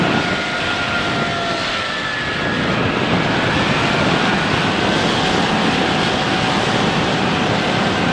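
Rushing airflow over an RC plane's onboard camera as the Bixler 3 foam plane glides with its motor throttled off, with a faint steady whine under the wind noise.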